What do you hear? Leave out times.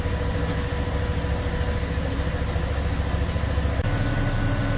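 Samsung Bubble Shot 3 W9000 front-loading drum washing machine running its spin cycle: a low rumble with a motor whine that drifts in pitch.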